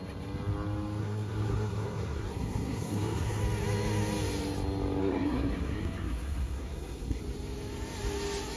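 YuXiang F06 (Eachine E135) RC helicopter in flight: its small electric motor and rotors give a steady buzzing whine that drifts up and down in pitch as it manoeuvres, the rotor head spinning fast for scale flying.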